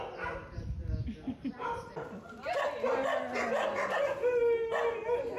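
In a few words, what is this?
dog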